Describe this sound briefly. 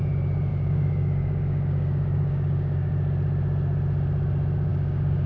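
Turbocharged Cummins diesel in a Dodge Ram pickup idling steadily just after a full pull.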